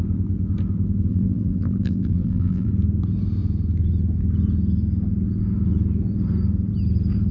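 A steady low mechanical hum, with a few sharp clicks and short high chirps near the end.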